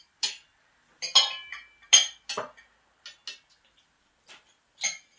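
Metal fork clinking against a ceramic dinner plate as a child eats: a dozen or so short, irregular clinks, some with a brief ring.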